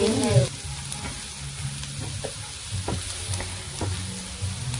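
Chopped banana stem frying in a wok, sizzling steadily while a metal spatula stirs it, with a few taps and scrapes of the spatula against the pan.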